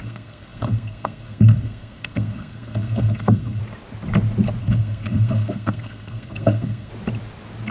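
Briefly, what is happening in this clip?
Water slapping and knocking irregularly against a kayak's hull.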